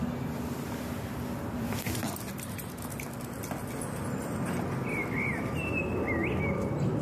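Steady low outdoor rumble with a single sharp knock a little over one and a half seconds in, then a bird chirping three times near the end.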